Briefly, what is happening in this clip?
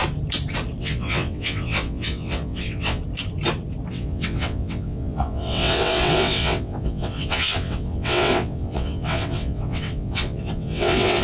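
Close-up chewing of a crisp pickle: many short, sharp crunches through the whole stretch.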